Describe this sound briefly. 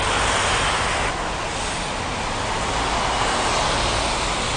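Road traffic noise: a steady rush of passing vehicles that slowly swells and eases.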